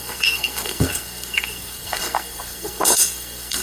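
A few light clinks of ice cubes against a rocks glass as a cocktail is sipped and handled, with a soft thump about a second in as the glass is set down on a rubber bar mat, and a brighter clink near the end.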